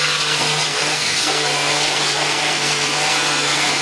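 Electric mixer grinder (Indian mixie) running steadily, its motor hum and the whirl of the blades in the steel jar grinding without a break.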